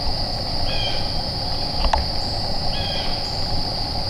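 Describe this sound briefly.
Woodland insects droning steadily on one high pitch, with short bird chirps coming and going over it. A few sharp clicks or snaps break in.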